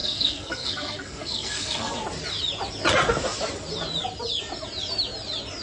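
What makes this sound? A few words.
chicken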